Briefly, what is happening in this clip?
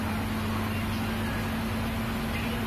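Inside the cabin of an intercity bus at cruising speed: the engine and road noise keep up a steady hum. Short horn toots sound over it.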